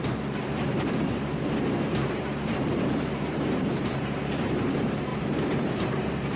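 Big square baler running under tractor power: a steady low engine drone under a busy mechanical clatter that swells and fades about once a second.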